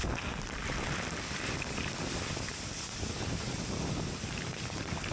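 Steady rush of falling water from a waterfall, with wind buffeting the microphone.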